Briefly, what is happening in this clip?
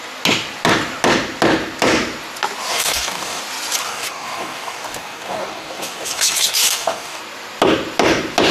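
Sharp hammer taps, irregular and some in quick runs, as a tilt-turn door frame is knocked into position.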